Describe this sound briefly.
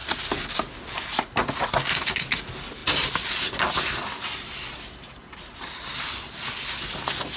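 Paper sheets rustling and rubbing as a corner is slid into a plastic corner rounder punch, with scattered sharp clicks of the plastic punch being handled.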